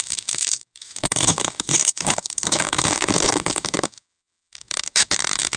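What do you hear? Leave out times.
Small props handled and rubbed right at a microphone, heard as a run of short noisy scraping sounds broken by brief silences.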